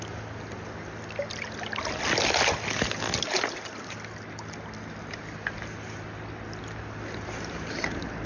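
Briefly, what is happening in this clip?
River water flowing steadily under a low hum.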